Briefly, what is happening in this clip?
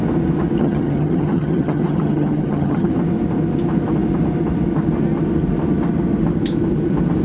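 Cabin noise of a Ryanair Boeing 737-800 rolling on the ground after landing: a steady low rumble from its CFM56 engines and wheels.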